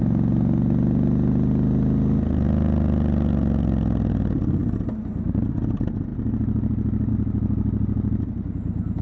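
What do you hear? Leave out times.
Triumph Scrambler 1200 XC's 1200 cc parallel-twin engine running loud under the rider, its revs climbing and dropping back sharply several times as the bike pulls through city traffic, with steadier cruising in between.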